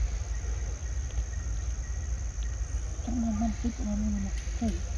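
Insects chirring steadily over a low rumble. A pitched voice is heard for about two seconds in the second half.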